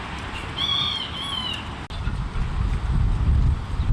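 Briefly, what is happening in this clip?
Roosters and hens calling, with crowing and clucking.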